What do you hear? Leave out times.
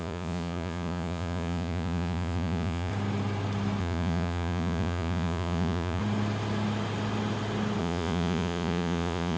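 Cat D6R XL bulldozer's diesel engine running steadily under load as the dozer pushes earth.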